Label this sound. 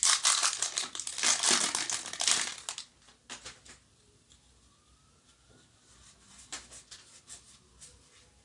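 foil wrapper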